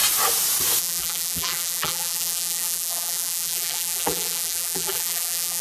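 Sliced onions with ginger, garlic and green chillies frying in ghee and oil, sizzling steadily while a spatula stirs them. A few sharp knocks of the spatula against the pan come about two seconds in and again past four seconds.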